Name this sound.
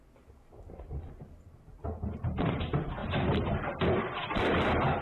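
pet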